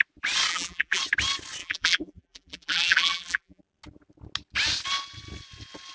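Cordless drill boring into and driving screws through a wooden butterfly key in a solid-wood table, run in several short bursts with the motor's pitch rising and falling, then a longer steady run near the end.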